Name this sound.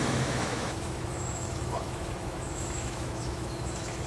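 truck engine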